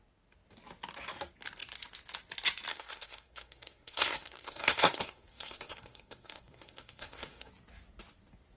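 Foil wrapper of a trading-card pack being torn open by hand, crinkling loudly in bursts for a few seconds, then softer rustling near the end.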